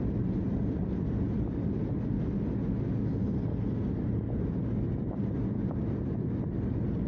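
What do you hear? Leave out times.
Steady road noise of a car cruising at highway speed: tyre rumble on the asphalt mixed with wind, low and constant.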